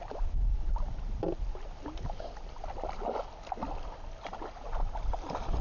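Wind buffeting the microphone with a steady low rumble, over irregular splashes of a hooked trout thrashing at the water's surface.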